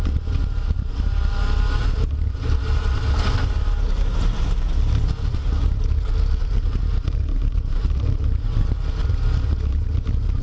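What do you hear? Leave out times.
Derby car engine running hard inside the cabin, its pitch rising and falling as it revs up and down, over a heavy low rumble. Loose parts clatter, with several sharp knocks along the way.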